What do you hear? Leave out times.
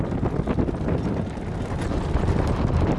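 Wind buffeting the microphone: a dense low rumble with irregular crackles.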